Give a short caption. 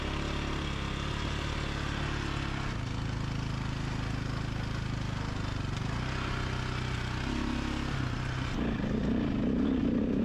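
KTM 520 dirt bike's single-cylinder four-stroke engine running under way.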